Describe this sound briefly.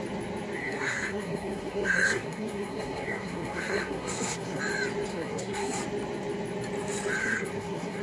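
Crows cawing repeatedly, short harsh calls coming in loose bouts, over a steady low machine hum.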